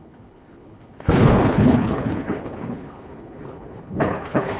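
Apartment front door slammed shut: one sudden loud bang that dies away over about a second. About three seconds later comes a shorter cluster of thumps.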